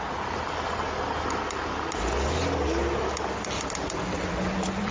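E-bike riding over paving, with wind rumbling on the microphone and scattered sharp clicks and rattles from the bike, bunched together about three and a half seconds in.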